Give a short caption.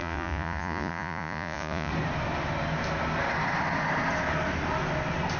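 Scania K113CRB bus's rear-mounted 11-litre straight-six diesel running under way, heard from inside the saloon as a steady drone.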